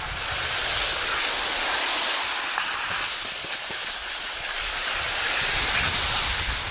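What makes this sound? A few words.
skis on snow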